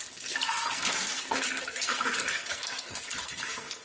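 Water running from a kitchen tap as an empty glass wine bottle is rinsed out. It stops near the end.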